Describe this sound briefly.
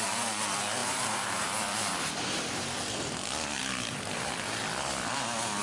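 Sidecar motocross outfits racing on a dirt track, their engines running hard with the pitch rising and falling as the throttle is worked.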